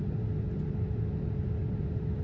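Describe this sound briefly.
Cabin noise of a Boeing 787 airliner in flight, heard from a window seat over the wing.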